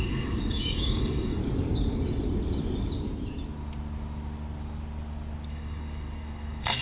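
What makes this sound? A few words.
air rifle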